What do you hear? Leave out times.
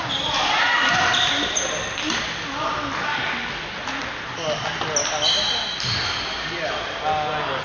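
Table tennis balls knocking on tables and paddles across a large gym hall, mixed with brief high squeaks and voices in the background.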